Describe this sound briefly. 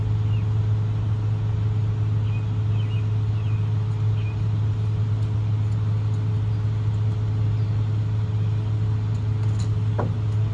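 A steady low machine hum.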